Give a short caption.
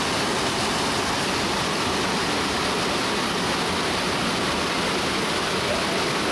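River water rushing over a small waterfall and rapids, a steady, unbroken noise.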